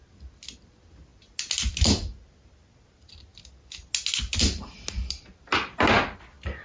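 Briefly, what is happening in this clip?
Pliers and a stranded wire being handled on a workbench as the bare wire ends are twisted tight: a few scattered bursts of clicking and rustling.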